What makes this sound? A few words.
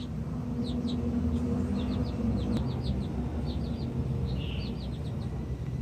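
rooster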